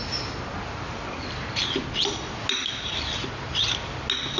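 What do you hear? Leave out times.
Hand-operated oil pump being worked stroke after stroke, pumping gear oil into a Land Rover Discovery 3 rear differential: short squeaks and sharp clicks at irregular intervals.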